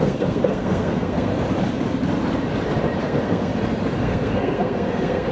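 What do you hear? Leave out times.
Long CN freight train of empty centerbeam flatcars rolling past at track side: a steady, loud rumble and clatter of steel wheels on the rails.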